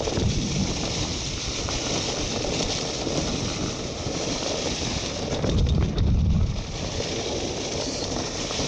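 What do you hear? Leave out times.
Mountain bike rolling fast along a dirt forest trail: a steady rush of wind on the camera's microphone mixed with tyre noise on the ground, broken by a few louder knocks as the bike jolts over bumps.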